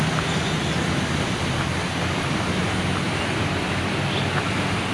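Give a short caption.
Steady low rumble of road traffic mixed with wind noise on the microphone.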